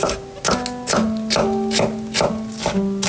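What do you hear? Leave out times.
Wide-bladed vegetable knife chopping red and green chilli peppers on an end-grain wooden cutting board.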